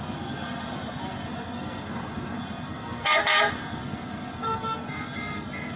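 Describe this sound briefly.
Vehicle horns honking in a slow-moving convoy over a steady low engine and road rumble.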